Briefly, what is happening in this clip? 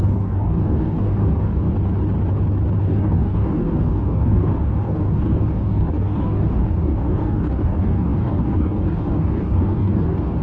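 Steady low road and tyre rumble of a car cruising at highway speed. The noise holds level throughout, with no change in engine note.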